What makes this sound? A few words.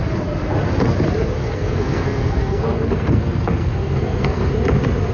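ambient noise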